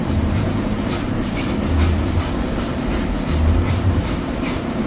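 Cutlery clinking against plates during a meal, a string of short metallic ticks with some ringing, over a low hum that comes and goes.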